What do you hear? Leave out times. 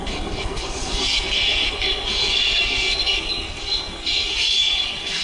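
Soundtrack sound.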